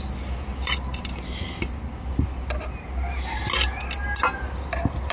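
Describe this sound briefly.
Glass canning jars and a metal spoon clinking as chopped garlic and chanterelle mushrooms are packed into the jars. The clinks are many, sharp and irregular, a few of them ringing briefly.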